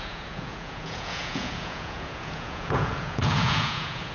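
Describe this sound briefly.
A basketball bouncing on a gym's wooden floor, several separate bounces with echoing tails.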